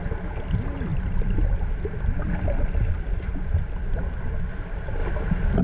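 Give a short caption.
Water rushing and sloshing around an underwater camera: a steady low rumble.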